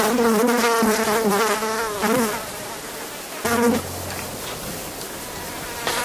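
A fly buzzing: a wavering buzz for about three seconds, a short louder buzz near two and a half seconds in, another brief buzz about a second later, then only a faint one near the end.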